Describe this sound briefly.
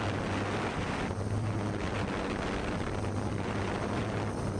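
Drone's motors and propellers running steadily, heard through its onboard camera, with wind rushing on the microphone.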